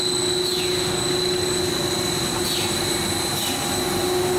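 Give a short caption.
PVC buckle-plate extrusion line running.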